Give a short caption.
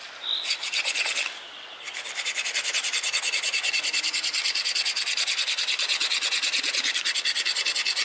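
Small fixed-blade knife with an N695 steel blade working a peeled wooden stick.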